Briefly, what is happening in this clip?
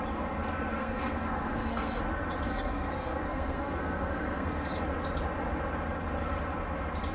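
Steady low hum of a large cruise ship's machinery while it manoeuvres in harbour, an even drone made of many stacked tones.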